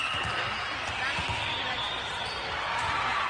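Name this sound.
ball bounce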